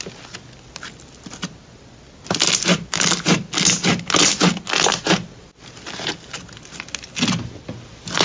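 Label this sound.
slime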